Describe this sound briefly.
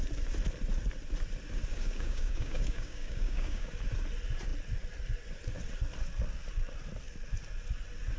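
Mountain bike riding down a rough dirt and stone singletrack: tyres running over the ground and the bike rattling, with wind rumbling on the microphone. Short knocks from the trail come throughout.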